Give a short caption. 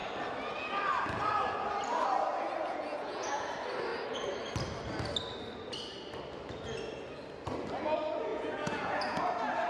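Basketball game in a large, echoing gym: a basketball bouncing repeatedly on the hardwood floor, with players' and spectators' voices calling out and a few short high squeaks.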